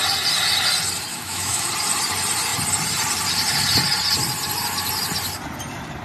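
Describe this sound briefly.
Metal lathe turning the rim of a spinning metal pulley.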